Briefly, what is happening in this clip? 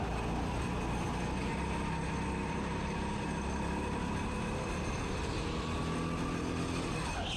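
Go-kart engine running at speed.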